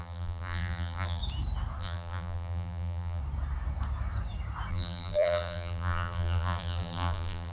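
A horse's hooves thudding at a steady rhythm on the arena surface, under a low wind rumble on the microphone. A small dog gives one sharp bark about five seconds in, the loudest sound.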